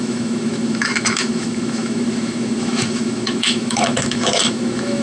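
Small hard clicks of caps being handled: a quick cluster about half a second in, then one sharp click and a few rattling clicks as a cap is set and turned down onto a glass ink bottle. A steady low hum runs underneath.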